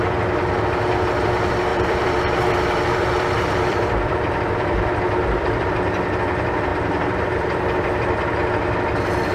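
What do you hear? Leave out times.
Metal lathe running with a steady hum.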